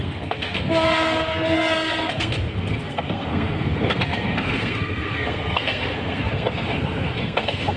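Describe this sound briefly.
Diesel locomotive under way: a loud, steady rumble of wheels on rail with a clickety-clack of rail joints.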